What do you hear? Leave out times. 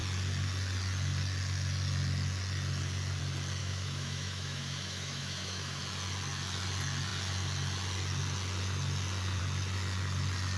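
Handheld orbital sander running steadily with a low hum and a hiss, wet-sanding a scratch out of a vanity sink top.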